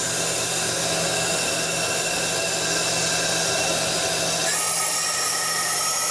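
Steady machine hum and airy hiss of running industrial equipment, a constant drone with several fixed tones, whose hiss shifts slightly about four and a half seconds in.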